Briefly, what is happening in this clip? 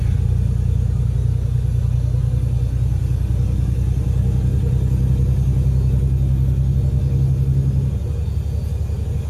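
Cummins L9 six-cylinder diesel engine of an Alexander Dennis Enviro500 MMC double-decker bus, driven through a Voith DIWA automatic gearbox and heard from the rear seats near the engine, running steadily under load.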